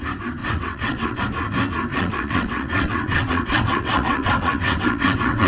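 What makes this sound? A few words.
scraping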